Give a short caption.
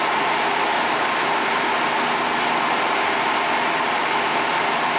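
Light aircraft's piston engine and propeller droning steadily, heard from inside the cabin together with the rush of air over the airframe.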